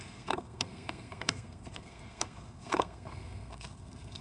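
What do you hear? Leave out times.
Scattered light clicks and taps of a screwdriver working the screws of a plastic air filter cover on a Briggs & Stratton Quantum mower engine, with the cover being handled and opened.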